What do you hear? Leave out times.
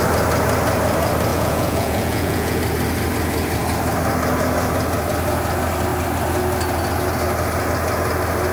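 Sonalika 30x18 multicrop paddy thresher running under load, driven by a 13 HP power tiller's diesel engine: a steady low drone of engine and threshing drum with a dense mechanical clatter over it.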